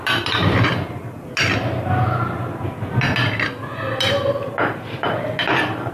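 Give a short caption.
Metal spoon clinking and scraping against a ceramic plate as soft jelly cubes are spooned off it.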